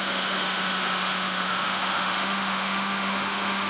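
Modified pulling tractor's engine running flat out under full load while dragging the weight sled: one steady, loud engine note with a rushing hiss over it.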